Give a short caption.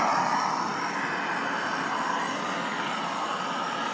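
Hand-held 3500 °F gas torch burning with a steady rushing hiss as its flame plays on a bare light-gauge metal stud.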